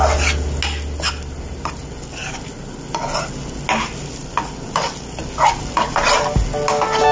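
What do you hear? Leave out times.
Wooden spatula stirring and scraping a tuna and egg mixture around a frying pan: a string of short, irregular scrapes against the pan over a light sizzle of frying.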